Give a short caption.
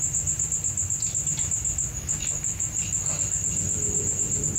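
Crickets chirping in a fast, steady, high-pitched pulse.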